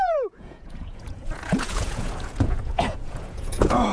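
Water splashing and several knocks as a gaffed yellowfin tuna is hauled out of the sea onto a boat's deck.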